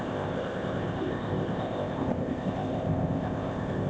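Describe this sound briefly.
The 61 hp Doosan diesel engine of a Bobcat S570 skid steer loader running steadily while the loader works its bucket and drives across gravel.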